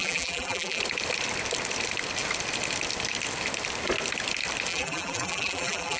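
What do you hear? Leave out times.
Underwater reef ambience picked up by a camera underwater.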